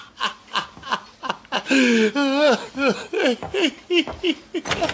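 A man laughing hard in a long run of short cackles, with a wavering, drawn-out laugh about halfway through; the laughter stops near the end.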